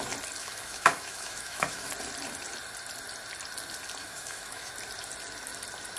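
Curry chicken wings simmering in gravy in a pan with a steady sizzle, while a wooden spoon stirs them and knocks against the pan three times in the first two seconds.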